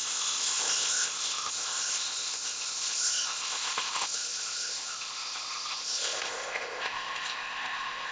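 Angle grinder grinding on steel square tubing, its motor whine wavering as it is pressed on and eased off the metal. It stops about five and a half seconds in, and a quieter steady hum follows.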